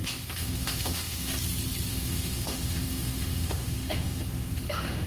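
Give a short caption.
Sliced onions and chillies frying in oil in a black kadai, sizzling steadily while they are stirred, with repeated short scrapes and taps of the spatula against the pan. A steady low hum runs underneath.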